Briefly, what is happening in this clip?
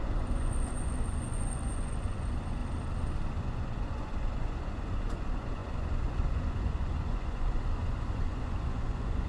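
Road noise from a car driving in city traffic: a steady low rumble.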